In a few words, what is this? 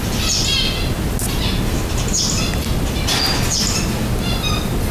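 chirping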